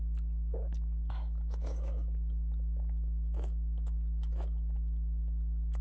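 A person chewing food with wet mouth clicks and smacks, plus a few louder squishy chewing noises, over a loud steady low hum.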